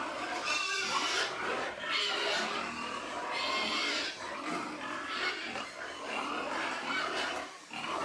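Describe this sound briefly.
Many penned pigs grunting and squealing together, loud and without a break.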